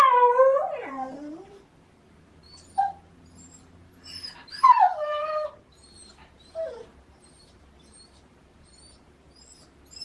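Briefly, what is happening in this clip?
Shiba Inu whining and yowling at a door: long cries that slide down in pitch, three of them, with two short yelps between. These are the noisy demands to go out that its owner puts down to the autumn mating season.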